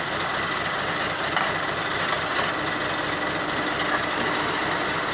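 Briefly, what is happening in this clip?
An engine running steadily: a fast, even low pulse under a steady hiss, with scattered light clicks on top.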